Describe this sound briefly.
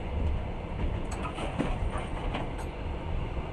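Passenger train carriage rolling along the track, heard from inside the compartment: a steady low rumble of wheels and running gear.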